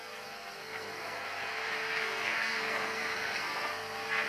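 Numerically controlled machine tool grinding out aircraft parts: a steady machine hum under a hissing cutting noise that builds from about a second in and swells again near the end.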